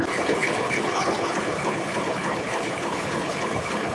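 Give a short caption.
Metal lathe running while cutting new threads on a truck's rear axle spindle: a steady mechanical whir with a thin steady whine.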